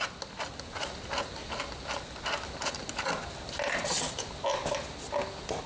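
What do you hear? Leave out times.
Hands undoing a bolt and taking a cardboard template off a steel engine mount.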